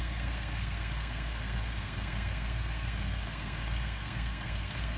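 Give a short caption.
Freshly rebuilt 1989 Ford Mustang 5.0 V8, fitted with a Comp Cams XE270HR-12 camshaft and still needing work on its tune, idling steadily.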